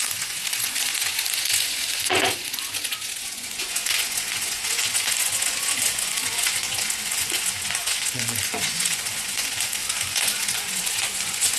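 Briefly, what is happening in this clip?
Prawn fried rice with broccoli sizzling in a frying pan while a wooden spatula stirs and scoops it, with scattered small scrapes and taps.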